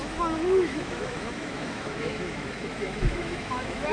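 A voice speaking briefly at the start over a steady outdoor background noise, with a single short low thump about three seconds in.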